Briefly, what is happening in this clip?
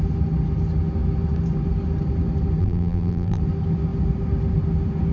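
Airbus A320 cabin during taxi, with its IAE V2500 turbofans at idle: a steady low rumble under a constant hum.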